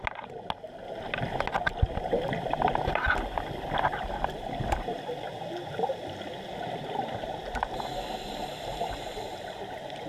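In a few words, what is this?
scuba regulator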